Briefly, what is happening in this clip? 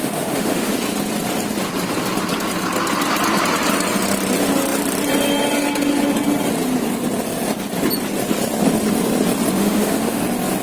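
Ride inside an auto-rickshaw in heavy rain: the engine runs under a steady hiss of rain and tyres on the wet road.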